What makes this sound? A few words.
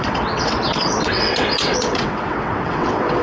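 bolts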